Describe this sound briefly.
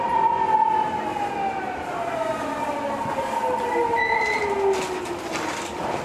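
Kobe Municipal Subway 1000 series car's GTO-VVVF inverter whining, several tones falling together in pitch as the train slows, under the rumble of the running train.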